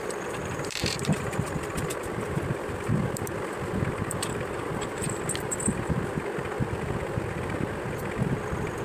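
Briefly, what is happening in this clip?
Handling noise: scattered small plastic clicks and rattles as a button cell is fitted into a lavalier microphone's battery housing and the housing is closed. A steady background noise runs underneath.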